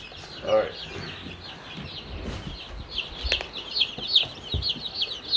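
A brood of young chicks peeping continuously, many short high falling peeps overlapping, growing busier in the second half. A few light knocks and a thud sound under the peeping.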